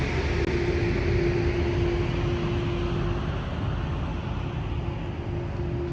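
Steady hum of a docked car ferry's engines and machinery waiting to depart, with a low rumble and one constant drone that drops out briefly about halfway through.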